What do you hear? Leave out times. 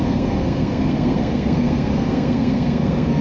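Regional passenger train heard from inside the carriage, running steadily through a tunnel: a loud, even rumble of wheels and running gear that holds level throughout.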